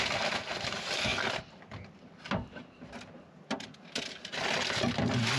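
Brown paper bag crinkling and rustling as it is handled, then a few sharp taps of a knife on a plastic cutting board, then more paper rustling near the end.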